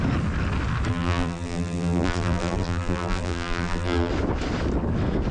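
Wind buffeting a helmet- or bike-mounted action camera's microphone while a mountain bike is ridden at speed, with a few sharp knocks about one and a half to two and a half seconds in.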